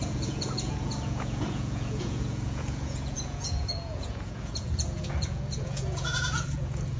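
A goat bleating, with a short high bleat near the end, over a steady low hum.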